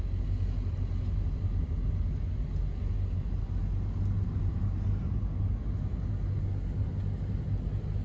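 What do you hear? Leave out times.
Steady low rumble of a vehicle on the move, engine and road noise without any clear pitch.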